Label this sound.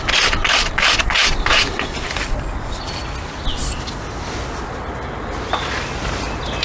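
hand saw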